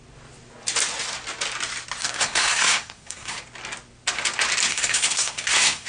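Parchment paper crinkling as it is handled and pressed down into a glass baking dish, in two stretches of dense crackling.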